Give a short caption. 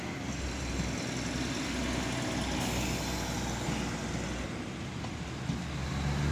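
State Railway of Thailand NKF diesel railcar train pulling out past close by.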